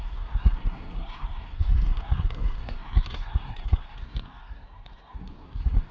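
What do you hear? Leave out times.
A large flock of sandhill cranes calling, many rolling, trumpeting calls overlapping in a continuous chorus, with intermittent low rumbles on the microphone.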